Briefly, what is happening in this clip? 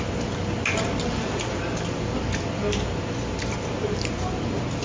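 Someone eating crisp fried chicken wings and fries: scattered crunching and small clicks as food is picked from the plate and chewed.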